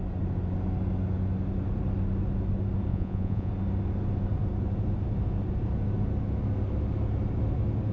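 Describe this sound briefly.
Car engine and tyre rumble heard from inside the cabin while driving.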